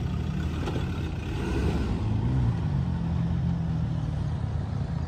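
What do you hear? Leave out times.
Ford Endeavour's 3.2-litre five-cylinder diesel engine running at low revs as the SUV crawls over an articulation obstacle.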